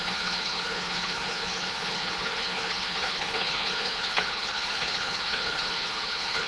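Super 8 film projector running: a steady motor hum under an even mechanical clatter, with no change in speed.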